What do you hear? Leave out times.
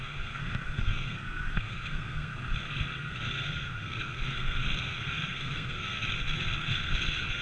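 Steady wind and riding noise on a camera moving along a street.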